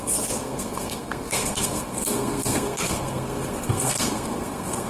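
A small slip of paper being folded and creased by hand: faint, scattered crinkles and ticks.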